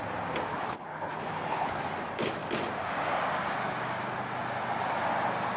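Outdoor road-traffic noise: a steady hiss of passing cars that swells a little in the middle. Sharp clicks come about a second in and twice more near two and a half seconds.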